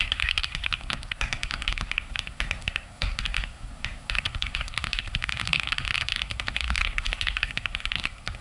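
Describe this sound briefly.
Steady typing on a mechanical keyboard with lubed 'Darling' frankenswitches: linear switches built from Gazzew Bobagum housings and Kailh Pro Burgundy stems, giving deep keystrokes with clear bottom-out clacks.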